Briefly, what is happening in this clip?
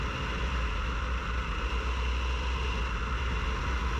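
Cockpit noise of a Beechcraft A36 Bonanza in flight.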